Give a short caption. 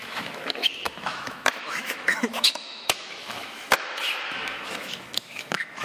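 Fingerboards popped, landed and slid on a plywood deck and concrete ledges: a steady run of small sharp clacks and scrapes, with indistinct voices behind.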